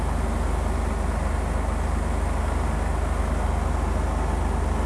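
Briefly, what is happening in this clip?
Komatsu PC1250 hydraulic excavator's diesel engine running steadily and loudly.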